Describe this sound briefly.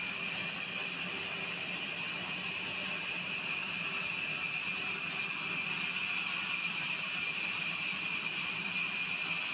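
Large sawmill band saw ripping lengthwise through a neem log: a steady, unbroken high-pitched whine with the hiss of the blade cutting.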